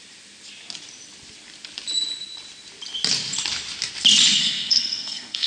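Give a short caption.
Futsal ball being kicked and bouncing on a hardwood gym floor in an irregular series of sharp thuds.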